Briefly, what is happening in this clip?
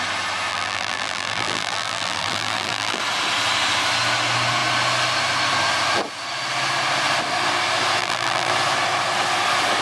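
Diesel locomotive GT561 approaching with a passenger train, its engine sound growing steadily louder as it nears.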